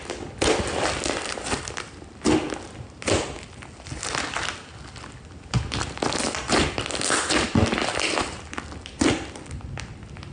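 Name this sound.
slime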